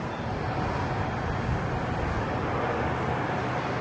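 Steady rumbling background noise with a faint low hum and no distinct events.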